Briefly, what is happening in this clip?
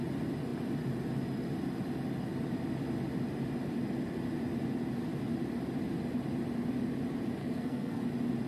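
Mini excavator's diesel engine running steadily, heard from inside the cab, as the bucket digs soil and stones.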